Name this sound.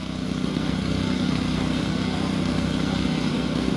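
locomotive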